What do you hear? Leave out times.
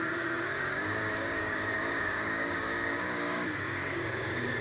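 Engine of a 358 modified race car, the small-block V8 that gives the class its name, heard from on board, running hard.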